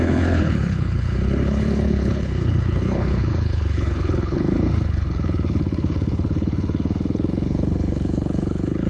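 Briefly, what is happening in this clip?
Dirt bike engine running hard under load, its pitch rising and falling repeatedly as the throttle is opened and rolled off.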